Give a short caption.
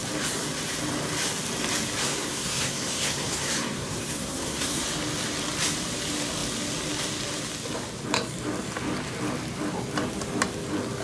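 Shredded meat and julienned carrots sizzling in a nonstick pot as they are stir-fried, the spatula scraping and tossing in quick repeated strokes.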